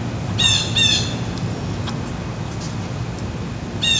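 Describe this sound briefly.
Blue jay calling.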